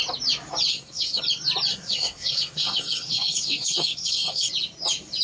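Small birds chirping in a fast, unbroken string of short, high, falling chirps, several a second.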